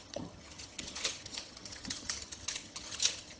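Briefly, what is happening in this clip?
Irregular light crinkling and crackling of paper and craft-foam pieces being handled and pressed with a glue stick.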